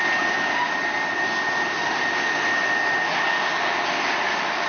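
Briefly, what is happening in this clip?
Network Rail multi-purpose stoneblower, a self-propelled track maintenance train, running past.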